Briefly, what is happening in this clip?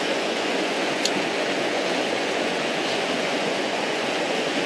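Steady rushing of a flowing river, a dense even noise of moving water.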